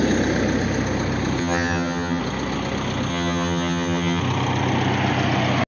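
Cummins 2.8 four-cylinder turbodiesel of a GAZelle Next van idling steadily; the owner, who is losing antifreeze and suspects the head gasket, judges it is not misfiring. The sound drops out for an instant near the end and comes back quieter.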